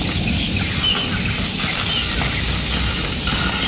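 Outdoor ambience: a steady low rumble of wind on the microphone, with a few faint short bird chirps. A faint steady high tone comes in near the end.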